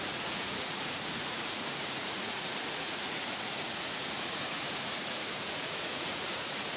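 Wachirathan Waterfall in heavy rainy-season flow, swollen after days of rain: a steady, unbroken rush of falling water.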